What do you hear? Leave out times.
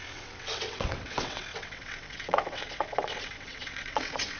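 Scattered light clicks, knocks and scrapes of hands handling a model airplane's fuselage, working a small fastener and lifting off the hatch over the battery compartment.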